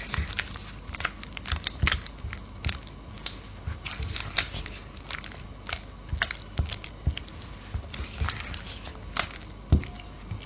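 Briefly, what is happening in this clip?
Cream cheese being beaten by hand in a glass bowl: irregular clicks and taps of the utensil against the glass.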